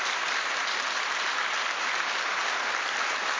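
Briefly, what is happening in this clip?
A large audience applauding with steady, dense clapping.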